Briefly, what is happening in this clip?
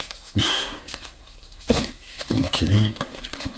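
Cardboard boxes and crumpled packing paper being handled.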